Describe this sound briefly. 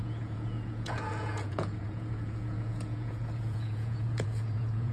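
Badlands 12,000 lb electric winch running steadily under load as it drags a tree stump over.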